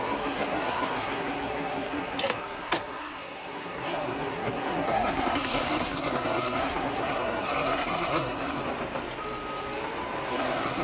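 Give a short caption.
Cat crawler dozer running under load, heard from inside the cab: a steady diesel engine and drivetrain sound with a tone that rises and falls in pitch as the machine works.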